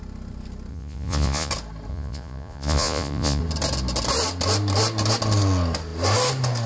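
Car engine heard at the tailpipe, which is fitted with a homemade coffee-cup exhaust tip. It idles steadily, is blipped once about a second in, then is revved several times from about three seconds in, the pitch rising and falling with each rev.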